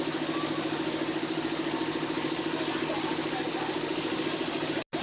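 An engine running steadily close by with a rapid, even pulse. The sound drops out completely for an instant near the end.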